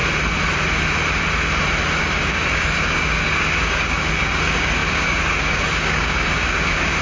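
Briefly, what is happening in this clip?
Alpi Pioneer 200 light aircraft in cruise flight: its propeller engine runs with a steady drone under a rush of airflow over the externally mounted microphone.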